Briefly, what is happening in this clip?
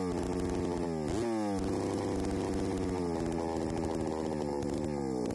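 Stihl 076 AV EQ Super chainsaw's two-stroke engine running through a homemade pipe exhaust brazed from steel tubing.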